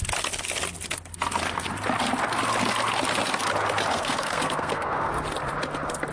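Black nylon mesh keepnet being lifted and gathered by hand, the mesh rustling and crackling with many small ticks, building up about one and a half seconds in.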